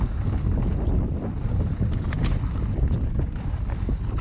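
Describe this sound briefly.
Wind buffeting an action camera's microphone and tyres rumbling over a dirt trail during a fast mountain bike descent, with a few sharp clicks and rattles from the bike and trail.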